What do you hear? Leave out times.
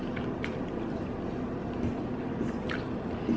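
Wet mouth sounds of a person chewing and slurping spaghetti in tomato sauce.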